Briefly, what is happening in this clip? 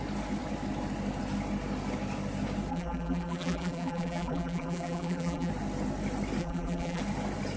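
1952 Ford tractor's four-cylinder engine running steadily at an even speed as the tractor drives along.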